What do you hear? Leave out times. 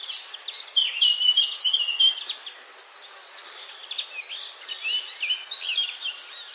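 A chorus of small birds chirping and singing: many short, high calls overlapping continuously.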